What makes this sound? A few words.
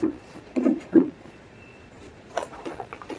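recovery machine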